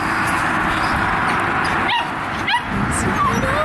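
A litter of red standard poodle puppies yipping and whining: two short, sharp yips that fall in pitch about two seconds in, then thin whines near the end, over a steady background hiss.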